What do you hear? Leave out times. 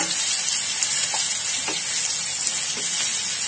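Sliced onions sizzling in hot oil in a nonstick kadhai as they are stirred with a wooden spatula, a steady hiss with a few light knocks of the spatula against the pan.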